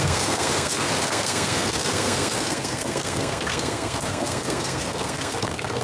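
Heavy rain falling on a boat and the sea around it: a steady hiss dotted with the sharp ticks of single drops.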